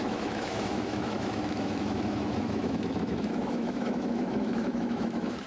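Motorboat engine idling steadily, dropping away sharply near the end.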